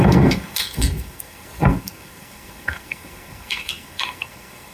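Handling noise from a plastic soy sauce bottle and measuring spoons: a sharp knock at the start, the loudest sound, then scattered light clicks and taps.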